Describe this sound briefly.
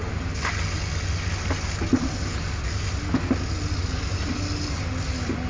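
Steady low background rumble.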